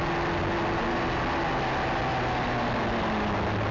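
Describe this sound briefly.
Loud, distorted rush of wind buffeting a small onboard camera's microphone while it flies through the air, with faint pitched tones drifting in and out.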